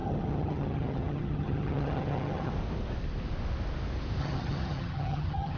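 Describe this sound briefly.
Wind rushing over the microphone in flight, with a paragliding variometer beeping in several runs of quick beeps whose pitch rises and falls: the tone it gives while the glider climbs in lift.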